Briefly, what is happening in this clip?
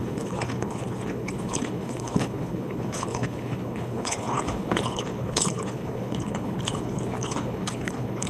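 Chewing and crunching of a hard-shell taco bowl: a steady run of small crisp crunches.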